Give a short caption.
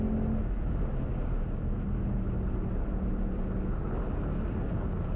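Ford Mustang engine heard from inside the cabin, accelerating hard.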